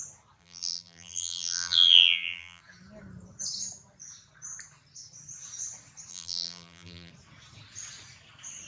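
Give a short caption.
Small birds chirping, a quick run of short high notes.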